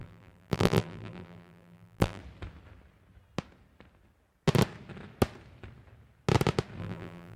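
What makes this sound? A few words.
fireworks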